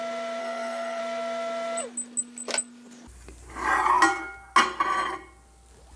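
Panasonic inverter microwave oven running with a steady hum that winds down about one and a half seconds in, as the cycle ends and a few short high beeps sound. The door clicks open, then a plate clatters and scrapes on the glass turntable as it is pulled out.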